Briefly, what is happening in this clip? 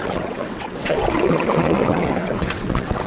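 Double-bladed kayak paddle dipping and pulling through calm river water.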